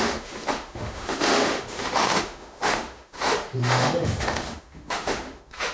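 Notched trowel scraping through cement tile adhesive on a concrete floor, one scrape with each sweeping stroke, repeated about once or twice a second.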